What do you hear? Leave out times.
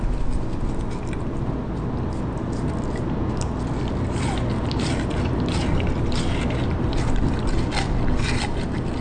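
A beagle crunching and chewing a chunk of watermelon, with many irregular crisp clicks of bites through the juicy flesh.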